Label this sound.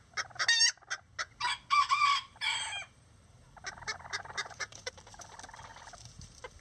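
chicken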